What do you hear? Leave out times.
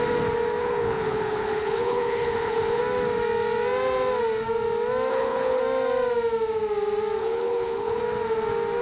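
Motors and propellers of a 250-size mini quadcopter whining in flight, heard from its onboard camera: a loud, steady whine whose pitch wavers slightly up and down with throttle, over a rush of wind noise.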